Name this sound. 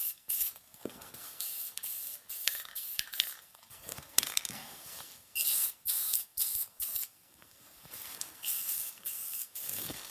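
spray can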